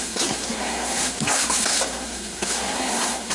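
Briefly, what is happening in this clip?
A few separate light knocks and clicks in a small room, as of objects being bumped or handled, over a faint steady low hum.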